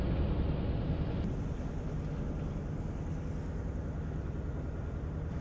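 Steady low rumble of a passenger ferry under way at sea: engine drone mixed with wind and water noise.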